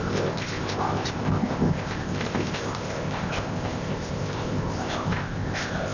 Flushing, Queens, NY, USA - New World Mall J Mart 1
Standing next to the durian fruit display in the produce section of J Mart Supermarket